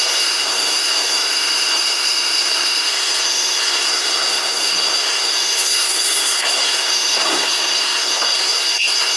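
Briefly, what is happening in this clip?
Induction hot plate humming with a copper-clad pan on it.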